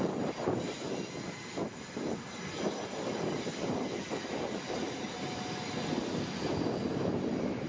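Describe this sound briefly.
A Virgin Trains class 221 Super Voyager diesel unit running past on the rails, its underfloor diesel engines and its wheels sounding together.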